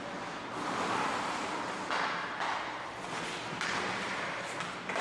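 Hockey skate blades scraping and cutting across rink ice, with a few sudden, sharper scrapes about two, four and five seconds in.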